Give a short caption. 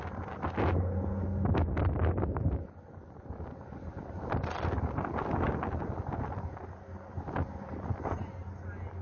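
Wind buffeting the microphone on a moving ferry's open deck, over the steady low hum of the ship's engines.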